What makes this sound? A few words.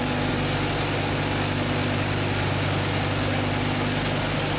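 spray gun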